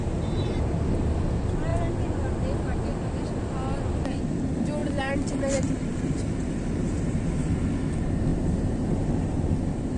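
Steady low rumble of a vehicle driving along, road and engine noise heard from inside the cabin, with faint voices talking around the middle.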